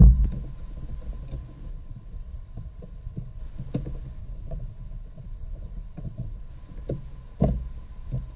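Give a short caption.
Plastic knocks and clicks from the car's windshield cowl panel being handled and pressed down into place.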